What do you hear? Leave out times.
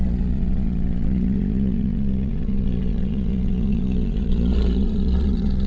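Car engine running at a steady idle with a few short throttle blips.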